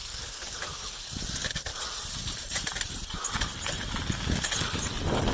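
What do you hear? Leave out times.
Rumble and irregular knocking from a camera moving along a paved trail.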